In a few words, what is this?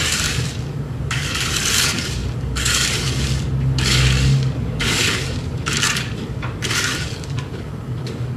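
rake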